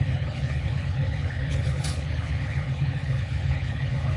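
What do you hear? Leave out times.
Steady low hum of kitchen machinery, with a few light knocks as a ceramic bowl is handled on a steel counter.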